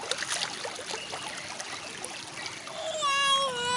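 Shallow stream water trickling and splashing with small scattered splashes. About three seconds in, a child's voice holds one long high note that falls slightly in pitch.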